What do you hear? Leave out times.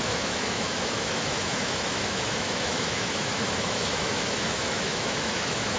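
A wide waterfall pouring steadily over a ledge into a rocky gorge, with the river rushing below it: an even, unbroken rush of water.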